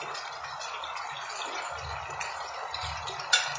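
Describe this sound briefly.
Wet boiled macaroni being spooned from one pan into a frying pan of simmering sauce: soft wet drips and plops.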